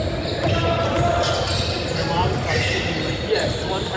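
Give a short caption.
Basketball game in an echoing gymnasium: the ball bouncing on the hardwood floor amid players' and onlookers' voices, with a few short high squeaks.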